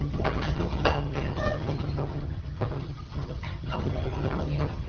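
Wind-driven wooden machinery of an oil mill running: a steady low rumble with irregular clattering knocks from the gearing and works.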